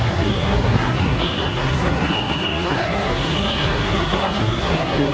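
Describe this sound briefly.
Steady outdoor street noise: a constant traffic hum with background voices and chatter.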